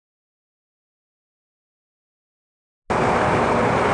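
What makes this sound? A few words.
ambient noise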